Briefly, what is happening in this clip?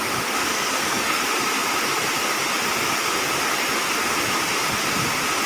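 Curtain waterfall and the rapids below it: a steady, unbroken rush of falling and running water.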